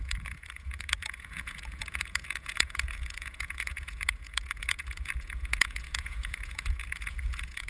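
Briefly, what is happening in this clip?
Skis sliding and turning over snow, heard from a GoPro worn on the skier, with wind buffeting the microphone.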